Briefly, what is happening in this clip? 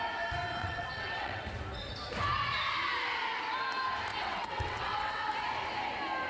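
A volleyball being struck and bouncing on a hardwood gym floor during rallies, amid many voices of players and spectators calling out throughout, in a large gym hall.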